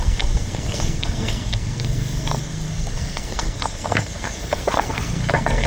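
Dog grooming itself, licking and nibbling at its own fur: a run of small, irregular wet clicks and smacks from its mouth.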